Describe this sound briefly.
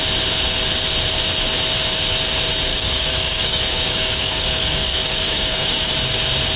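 Steady faint hiss of the recording's background noise, with a faint steady hum beneath it and nothing else happening.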